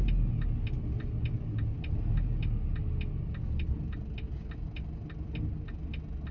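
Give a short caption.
Truck engine and road rumble heard from inside the cab while driving.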